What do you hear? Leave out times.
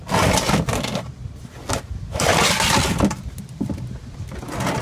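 Ratchet wrench clicking in three short bursts, loosening bolts on a pickup's rear differential to drain the gear oil.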